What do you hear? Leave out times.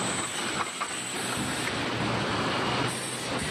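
Factory wire mesh welding machine running: a steady mechanical din with scattered clanks and a hiss, and a thin high whine that comes and goes.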